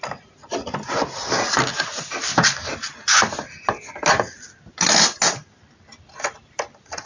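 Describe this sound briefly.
Hands working cables and plastic parts inside a photocopier: scattered clicks, taps and scraping.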